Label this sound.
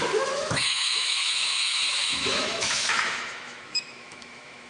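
tool changer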